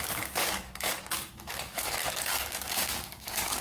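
Butter paper crinkling in irregular bursts as hands fold it around a chapati wrap.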